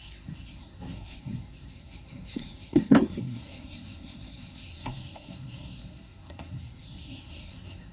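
Hand-tool handling: small metallic clicks of pliers working a wire terminal, with one louder clack about three seconds in, over a faint steady high-pitched background.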